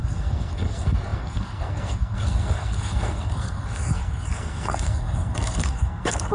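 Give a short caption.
Footsteps walking through grass over a steady low rumble, with scattered light clicks.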